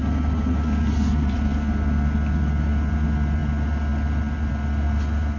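Robinson R44 Raven II main rotor and drivetrain coasting down with the engine shut off, a steady low rumble with a faint whine, while the rotor brake is held on lightly to slow the blades.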